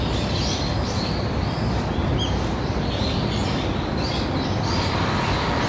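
Small birds chirping on and off with many short, quick calls, faint over a steady low background rumble.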